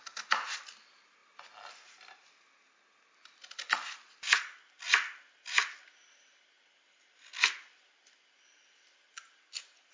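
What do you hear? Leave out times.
Chef's knife cutting a Korean radish on a cutting board.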